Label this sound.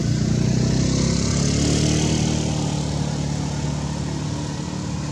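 vehicle engine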